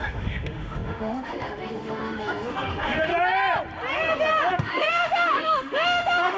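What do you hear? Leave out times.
Several voices talking and calling out at once, with no single clear speaker.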